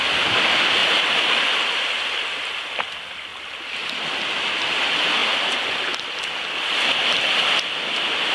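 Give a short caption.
Small waves washing up on a sandy beach.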